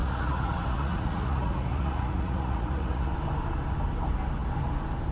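Steady road noise of a car driving in traffic: a constant low engine and tyre rumble under an even hiss.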